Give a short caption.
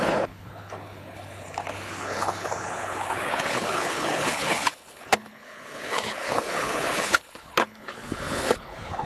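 Skateboard wheels rolling over concrete skate-park ramps and flat ground, broken by several sharp clacks of the board popping and landing on the concrete.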